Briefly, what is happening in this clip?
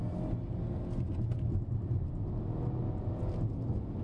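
BMW F30 330i's turbocharged four-cylinder engine heard from inside the cabin under hard driving, its note rising and falling in pitch.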